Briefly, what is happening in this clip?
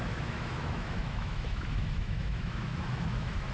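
Strong wind buffeting the microphone, over the steady wash of wind-driven waves on a lake shore.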